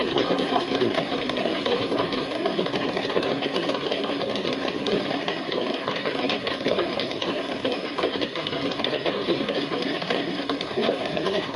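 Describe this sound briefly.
Water at a rolling boil bubbling in a stainless steel pot, with the eggs jostling and rattling against the pan and each other in a steady clatter of small knocks.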